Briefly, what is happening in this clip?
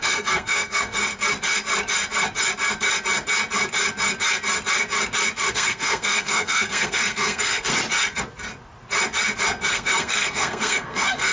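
Hand hacksaw cutting through 1-inch square metal stock in quick, steady back-and-forth strokes, with a ringing metallic tone.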